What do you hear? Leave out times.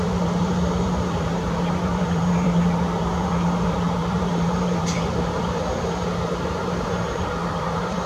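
Boeing 737-800's CFM56-7B jet engines running at idle thrust as the airliner taxis slowly on the runway: a steady jet rumble and hiss with an even low hum.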